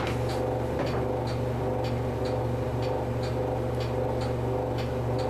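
Regular light ticking, about two ticks a second, over a low steady hum.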